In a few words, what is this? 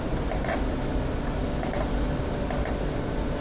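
computer click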